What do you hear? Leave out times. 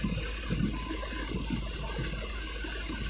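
Stationary mustard thresher, driven off the PTO of a Farmtrac 60 EPI PowerMaxx tractor, running under load: a steady rushing din with irregular crackling as bundles of mustard stalks are fed into the drum.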